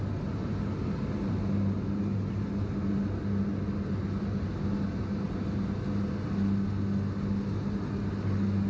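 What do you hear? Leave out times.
An engine running steadily at an even speed, a constant low drone.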